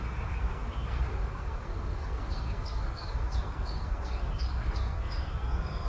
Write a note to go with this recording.
Im Gruga Park Gelände am Pergola Garten nahe der Skulptur Kindergruppe von Heinrich Adolfs. Die Klänge der Vogelstimmen, ein Flugzeug kreuzt den Himmel an einem kühlen Frühjahrstag. Inside the Gruga Park at the Pergola garden near the sculpture child group by Heinrich Adolfs. The sound of the bird voices and a plane crossing the sky. Projekt - Stadtklang//: Hörorte - topographic field recordings and social ambiences